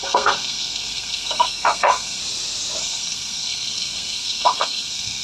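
Steady high insect drone, with short clinks and clacks of clay roof tiles knocking together in small clusters as they are set in place. The loudest clack comes a little over one and a half seconds in.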